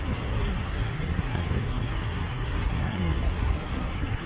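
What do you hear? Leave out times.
Helicopter in steady flight: a constant low engine and rotor drone with a rushing noise over it.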